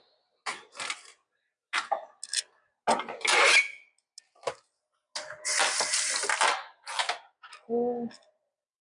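Kitchen clatter: a plastic cutting board and cleaver being handled, knocked and set down on the countertop in a string of short knocks and clicks. There are two stretches of rushing noise, the longer one lasting about a second and a half midway.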